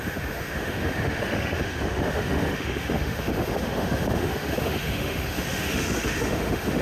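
Aircraft engine noise: a steady, rough rumble with no clear tone.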